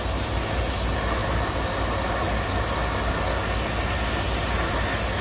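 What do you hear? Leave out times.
Brazing torch flame burning steadily with a constant rushing hiss as it heats a brazed fitting on a refrigerant pipe to unsweat it during a compressor removal. A steady low hum runs underneath.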